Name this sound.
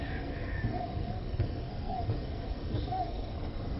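bird call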